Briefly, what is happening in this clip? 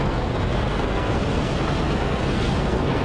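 Go-kart engine running on track, heavily masked by wind buffeting the microphone, a loud steady rush throughout.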